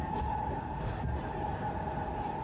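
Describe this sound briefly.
Singapore MRT train running through the tunnel, heard from inside the carriage: a steady rumble of wheels and running gear, with a motor whine that slowly falls in pitch as the train changes speed.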